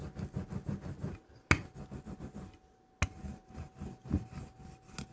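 Wooden rolling pin rolled back and forth over a textured placemat on a slab of clay, a run of low rubbing strokes that pauses briefly in the middle. Two sharp knocks come about one and a half seconds in and a second and a half later.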